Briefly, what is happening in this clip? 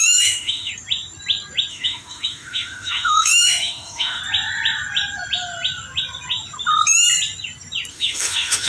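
Birds chirping: a rapid, steady train of small chirps.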